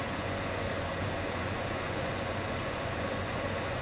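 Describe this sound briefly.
Single-engine light aircraft's engine and propeller droning steadily, heard from inside the cockpit with wind noise.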